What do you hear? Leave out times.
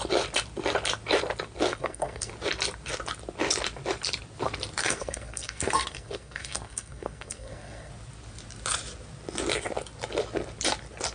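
Close-miked chewing and crunching of a crisp salad of lettuce, cucumber, purple onion and croutons: many irregular crunches with wet chewing between them.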